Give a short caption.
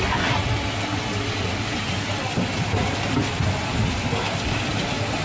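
Steady crackly hiss of water.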